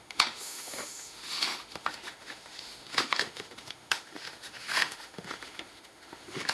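Cardboard-and-plastic toy-car blister pack being handled and pulled open, an irregular run of crinkles and sharp snapping crackles.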